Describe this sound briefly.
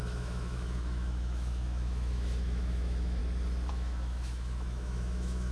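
Pioneer mini-split heat pump outdoor unit running steadily just after start-up, a low even hum from its compressor and fan with a few faint ticks. It is cooling, and the refrigerant lines at its service valves are turning cold.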